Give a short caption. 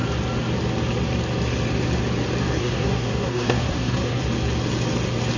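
Beef cubes and sliced red bell pepper sizzling gently and steadily in a nonstick frying pan over low heat, with a few light clicks of tongs against the pan.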